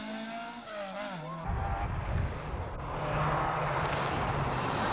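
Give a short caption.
Rally car engines revving hard through a tight bend.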